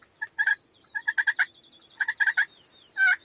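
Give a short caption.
Turkey yelping.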